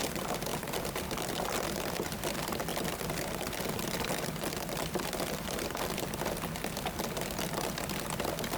Snow Flakes Falling, Malvern, Worcestershire, UK - Snow Flakes Falling
Hard to believe but this is a brief snow shower falling onto a metal plate 400mmx400mm with a contact microphone glued to its surface. The location is Vernon's Meadow. Recorded on a MixPre 6 II.